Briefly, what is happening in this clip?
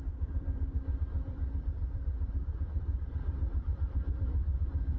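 Steady low diesel rumble with a constant hum from a stopped Amtrak passenger train, its engine idling.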